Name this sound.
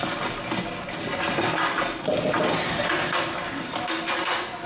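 clatter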